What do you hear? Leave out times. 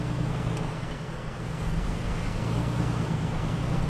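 A lifted Jeep Cherokee XJ's engine is working under load as it crawls over boulders, its revs rising and falling with the throttle.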